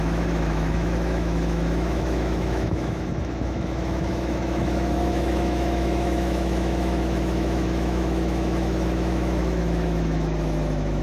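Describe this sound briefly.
An engine running steadily with a low, even hum.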